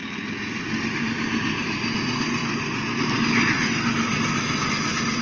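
Caterpillar 12F motor grader's diesel engine running as the grader drives closer, with a steady engine note that grows louder.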